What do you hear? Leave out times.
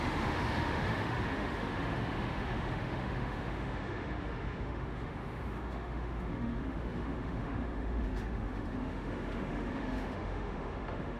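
City road traffic.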